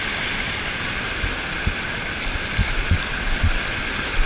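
Fast river water rushing over rocks, a steady hiss, with a few dull low thumps on the microphone in the second half.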